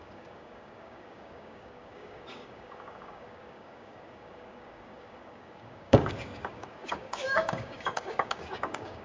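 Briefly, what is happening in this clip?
Table tennis rally in a hushed arena.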